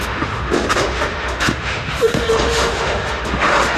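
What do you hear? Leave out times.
Tennis ball being hit back and forth with rackets and bouncing on a clay court.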